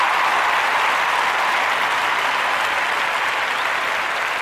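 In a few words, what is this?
applause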